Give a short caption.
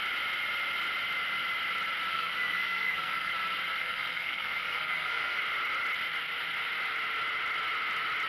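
Yamaha XJR motorcycle's inline-four engine running at a steady cruise, heard on board over a continuous rush of wind. The engine note drifts gently, rising briefly a couple of times.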